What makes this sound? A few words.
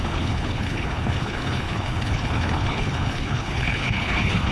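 wind noise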